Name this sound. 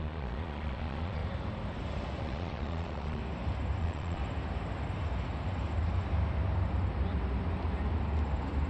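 traffic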